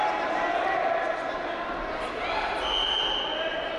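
Referee's whistle blown once, a steady high note lasting about a second, a little past halfway, to restart the wrestling bout. Voices shout in the arena hall throughout.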